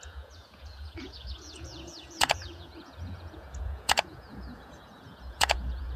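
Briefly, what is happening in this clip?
Small birds chirping in repeated quick trills. Over the first part there is a rustle of hands at work.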